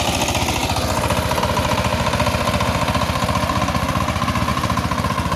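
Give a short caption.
ACI R28 walk-behind power tiller's single-cylinder diesel engine running steadily under load as its rotary blades till wet, muddy soil, with a rapid even chugging; it grows gradually fainter as the tiller moves away.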